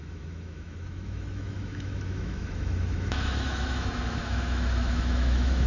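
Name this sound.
car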